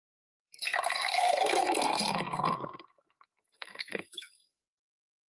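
Beer pouring from a draught tap into a small taster glass for about two seconds, then a brief second spurt about a second later.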